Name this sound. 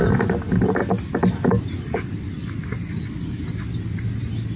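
rifle handling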